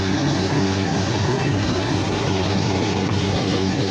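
Kobelco hydraulic excavator's diesel engine running steadily close by, an even low drone.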